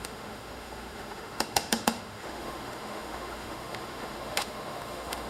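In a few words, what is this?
plastic wrapper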